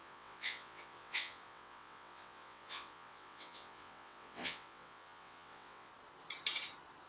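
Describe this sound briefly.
Small flush-cut side cutters snipping the plastic case of a garage-door remote.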